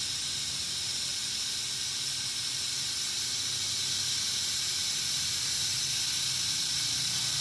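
Suction extractor hissing steadily as it draws the dirty carbon-cleaning fluid out of the engine's cylinders through a thin tube into a clear canister, with a faint low hum underneath.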